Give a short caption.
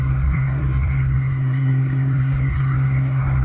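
Motorboat engine running at a steady speed while the boat cruises, a constant low drone that does not change.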